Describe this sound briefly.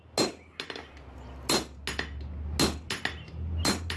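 Blacksmith's hand hammer striking a red-hot steel knife blank on an anvil.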